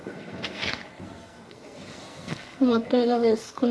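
Water splashing and sloshing as drumstick leaves are rinsed by hand in a steel bowl, with a couple of sharper splashes in the first second. A voice starts near the end.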